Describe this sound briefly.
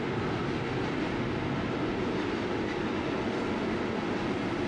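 Freight train of intermodal wagons carrying road trailers rolling past close by, a steady rumble of wheels on rails.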